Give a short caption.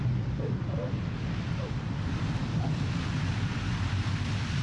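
Propeller aircraft engines running steadily, with wind noise on the microphone.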